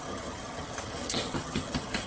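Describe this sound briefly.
Paprika shaker being shaken over meat in a steel bowl.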